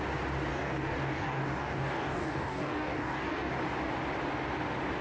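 Steady traffic noise inside a road tunnel: cars passing on the road, with a low steady hum underneath.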